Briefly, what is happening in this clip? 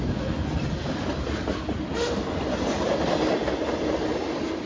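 Manifest freight train's cars rolling past at close range: a steady rumble of steel wheels on rail with clicks of wheels over rail joints and a steady low hum underneath.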